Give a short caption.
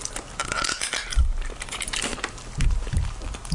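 Close-miked mouth sounds of biting and chewing, with crackling clicks of shells being cracked and pulled apart from shell-on sea crayfish in chili sauce.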